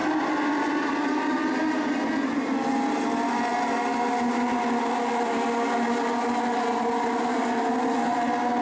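A pack of Legend race cars running together at racing speed, their motorcycle-derived four-cylinder engines blending into one loud, steady sound. Several engine pitches overlap and slowly rise and fall as the cars go through the turn and accelerate.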